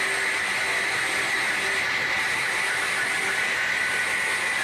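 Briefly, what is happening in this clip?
Factory machinery running steadily.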